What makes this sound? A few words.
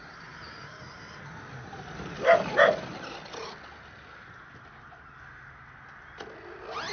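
dog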